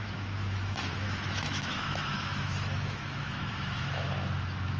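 Foam-padded sparring weapon strikes knocking against a shield: one sharp hit about a second in, then two lighter hits over the next second, over a steady low hum.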